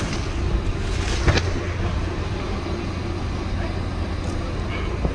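A steady low engine rumble, with a few sharp knocks on top, the loudest about a second in.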